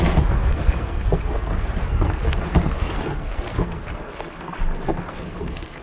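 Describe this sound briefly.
Kayaking on a river.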